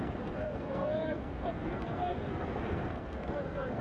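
Steady wind noise buffeting the camera's microphone during a tandem parachute descent under an open canopy.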